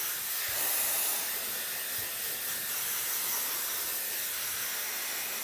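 Dyson Airwrap blowing air through its drying attachment on its highest fan and heat setting: a steady rushing hiss.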